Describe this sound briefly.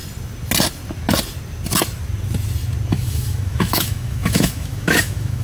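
Hand tools striking packed earth and bamboo stakes.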